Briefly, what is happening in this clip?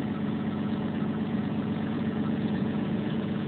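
Volvo 360's diesel engine running steadily at idle, an even low hum with no revving.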